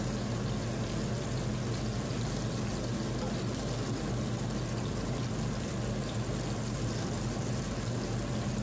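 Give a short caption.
Garlic and tomatoes sizzling steadily in olive oil in a frying pan as they are stirred with a plastic spoon, over the steady hum of a range-hood exhaust fan. A single sharp tap sounds late on.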